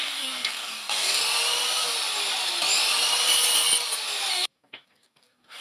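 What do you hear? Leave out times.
Electric compound miter saw cutting hardwood strips to length, over and over.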